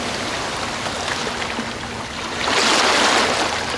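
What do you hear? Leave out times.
Gentle lagoon waves lapping, with breeze in palm trees: a steady hiss that swells several times.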